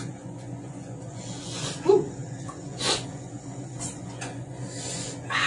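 Eating at a table: a metal fork clicking against a plate as pieces of fried meat are cut and lifted, with mouth sounds of eating and a few loud, breathy exhalations near the end.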